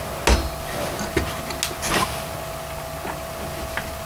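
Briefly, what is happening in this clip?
Plastic push-pins of an Intel stock CPU cooler clicking as they are pressed down into the motherboard.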